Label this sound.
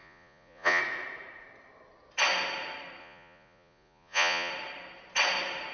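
hammer strike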